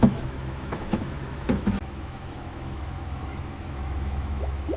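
A steady low mechanical hum, with scattered light clicks and a few short glugs as gear oil is poured from a plastic bottle through a funnel into the engine's gearbox.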